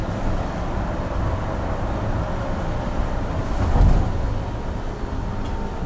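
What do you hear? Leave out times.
Isuzu Erga Hybrid city bus running, heard from inside the cabin.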